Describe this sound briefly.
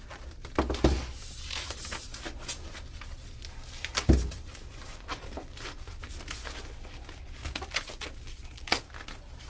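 Thin plastic bag crinkling and rustling as it is unwrapped from a MIDI pad controller. A few dull knocks from handling the box and unit come through.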